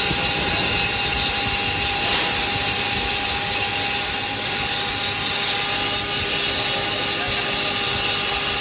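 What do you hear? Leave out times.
A 3 HP multipurpose grinder (mini flour mill) running steadily while grinding grain fed from its steel hopper: a continuous mechanical hum with a steady high whine.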